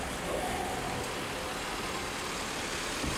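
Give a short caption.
Road traffic running steadily.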